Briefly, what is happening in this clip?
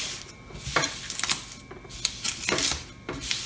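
Hands rubbing and smoothing the paper cover sheet of a large diamond painting canvas, with soft intermittent rustling, brushing and a few light clicks as the sheet is pressed flat and lifted.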